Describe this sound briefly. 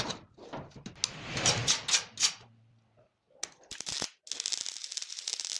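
Steel plates being handled on a workshop floor, a series of irregular knocks and scrapes.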